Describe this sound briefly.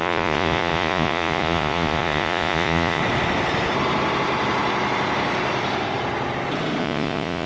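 Vehicle driving over paddock tracks, heard from inside the cab as a steady run of engine and road noise.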